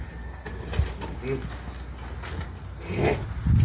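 A steel shovel scraping and scooping into a pile of dry cement and gravel while the mix is turned by hand. There are a few brief scrapes, the loudest near the end, with faint voices underneath.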